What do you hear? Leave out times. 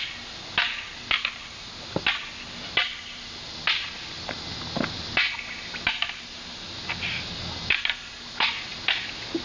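Wooden bo staffs clacking against each other as two fighters trade strikes and blocks.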